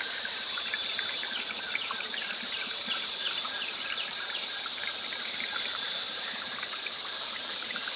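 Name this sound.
insects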